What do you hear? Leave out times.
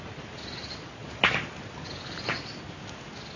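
Small wood campfire crackling quietly, with a few sharp pops.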